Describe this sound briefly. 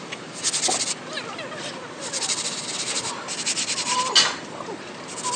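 Small steel trowel scraping and pressing wet cement mortar against a metal straightedge held on a rendered wall, in many short strokes with light clicks.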